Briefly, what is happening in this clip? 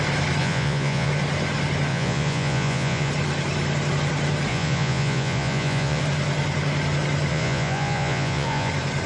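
Steady low mechanical hum of a motor or engine running at an even speed, unchanged throughout.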